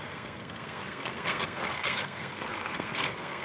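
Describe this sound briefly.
Oxy-fuel gas welding torch hissing steadily as its flame melts a steel tube and filler rod.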